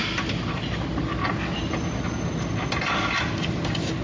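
Metal parts and hand tools clinking and clicking as the rear sway bar end link is fitted under the car, with a short cluster of clicks about three seconds in, over a steady shop hum.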